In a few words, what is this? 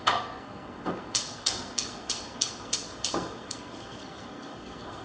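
gas stove igniter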